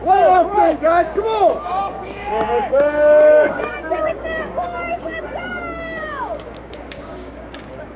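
Several distant voices shouting and calling out over one another on a soccer pitch while a corner kick is set up. The calls die away about six and a half seconds in.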